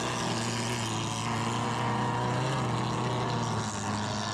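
Engines of touring-class autocross cars running hard as they race on a dirt track, a steady blend of several engine notes that waver slightly in pitch.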